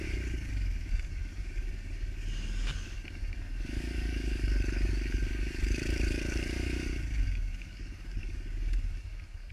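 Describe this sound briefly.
Pit bike's small single-cylinder engine being ridden, with the throttle opened and closed again and again.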